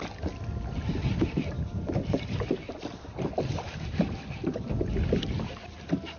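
Water slapping against a fishing kayak's hull in irregular knocks, with wind rumbling on the microphone.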